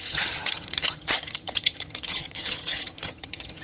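Foil wrapper of a Magic: The Gathering Double Masters booster pack crinkling as it is handled, in a string of short crackles.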